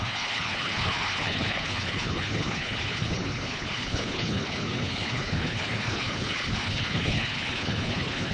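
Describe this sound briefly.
Boeing 737 jet engines running at taxi power as the airliner taxies after landing.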